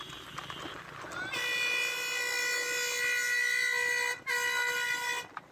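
A vehicle horn blown in one long steady blast of about three seconds, then after a brief break a second blast of about a second, over road and wind noise.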